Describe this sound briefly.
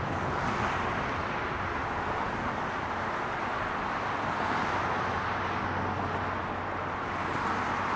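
Jet engine roar from airliners on the runway: an Airbus A330 rolling out after touchdown and a departing widebody jet at takeoff power.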